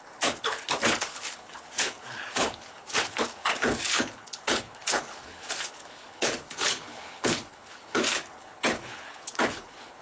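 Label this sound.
hammer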